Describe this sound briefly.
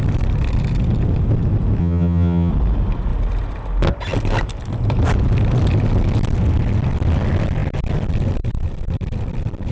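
Steady rumble of wind buffeting the microphone of a bicycle-mounted camera while riding in road traffic.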